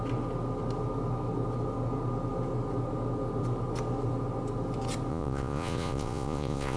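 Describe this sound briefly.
Small laser-cut chipboard kit pieces being handled and pressed together by hand.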